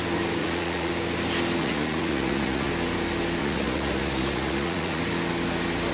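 Steady machine hum holding a few constant low tones, unchanging throughout.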